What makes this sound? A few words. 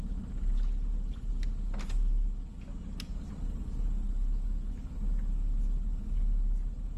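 rumble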